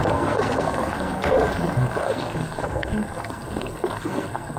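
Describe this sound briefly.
A paddle dipping and splashing in river water from a small boat, in irregular strokes.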